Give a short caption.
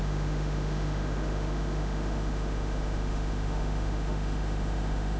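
Steady electrical hum with a layer of hiss, the recording's background noise with no other sound over it.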